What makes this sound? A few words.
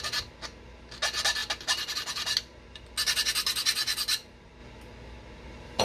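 flintknapping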